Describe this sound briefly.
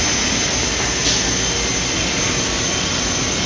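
Vertical machining center's direct-drive spindle running at about 8,000 RPM with a high, steady whine and a low hum.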